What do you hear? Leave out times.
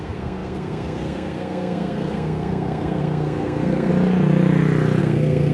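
Boeing 737-800 on approach with gear down, its CFM56 jet engines giving a steady rumble as it nears overhead.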